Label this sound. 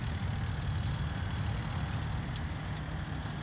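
jet airliner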